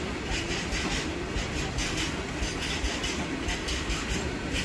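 Freight train of open-top wagons rolling past at speed, its wheels clacking over the track in a steady run of rhythmic clicks over a continuous rumble.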